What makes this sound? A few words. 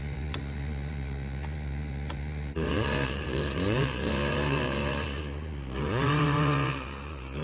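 chainsaw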